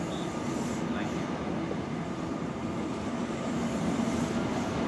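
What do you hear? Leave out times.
Greater Anglia passenger coaches rolling past on the track, giving a steady rumble of wheels on rails.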